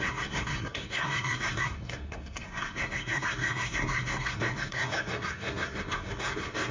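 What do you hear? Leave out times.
Mini hacksaw cutting through the metal column (transmission housing) of an old Brastemp top-loading washing machine: rapid back-and-forth saw strokes, stopping briefly a few times along the way.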